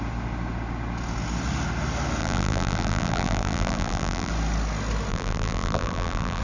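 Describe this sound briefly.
Diesel engines of a JCB backhoe loader and a farm tractor running steadily.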